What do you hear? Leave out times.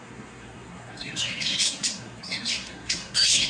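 Budgerigars chirping and squawking: short, high, scratchy calls coming in clusters of several quick notes.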